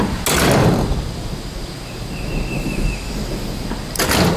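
A heavy door at a restroom building banging shut twice: once loudly about half a second in, and again near the end.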